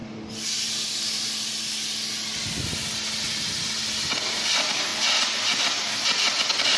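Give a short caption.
Air carbon arc gouging on steel plate, cutting a groove in a joint before welding. A low hum comes first.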